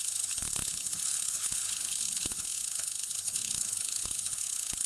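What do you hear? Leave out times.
MAG (gas metal arc) welding arc running steadily on a vertical-up plate butt joint during the root pass, an even crackling hiss.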